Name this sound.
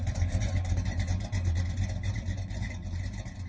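car engine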